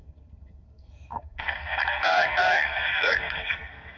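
A voice coming over a railroad scanner radio: about one and a half seconds in, the squelch opens with a hiss and a thin, tinny transmission of speech follows.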